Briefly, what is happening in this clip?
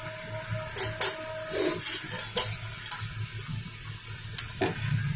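Samosas deep-frying in hot oil in a steel kadhai with a soft sizzle. A metal slotted spoon clinks and scrapes against the pan several times.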